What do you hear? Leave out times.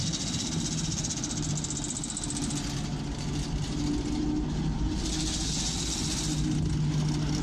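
British Rail Class 08 diesel shunter's English Electric six-cylinder engine running as the locomotive rolls slowly toward the listener and passes close by. It grows steadily louder.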